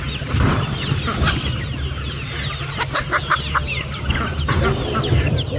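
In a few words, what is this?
chicken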